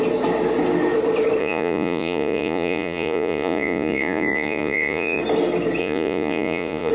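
Jungle ambience soundscape: a steady drone of insects with scattered bird chirps, which cluster about four to five seconds in.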